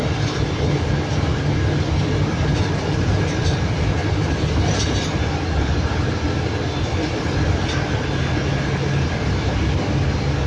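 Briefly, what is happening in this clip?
Engine and road noise inside a Scania coach's cabin on the move.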